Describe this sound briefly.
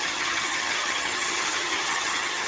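Airless paint spray gun hissing steadily as it atomises paint onto a wall.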